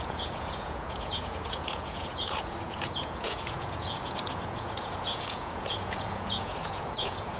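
Close-up chewing and lip-smacking while eating grilled chicken and long-bean som tam, a steady run of soft wet clicks about twice a second.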